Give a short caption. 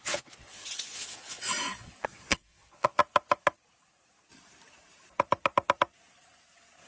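A cleaver chopping on a wooden cutting board: scattered single cuts and knocks, with two quick runs of rapid chops.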